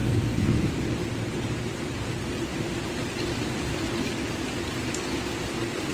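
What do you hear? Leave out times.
Rolling thunder.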